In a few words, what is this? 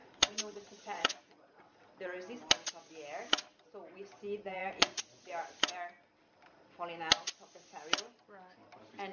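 pneumatic test rig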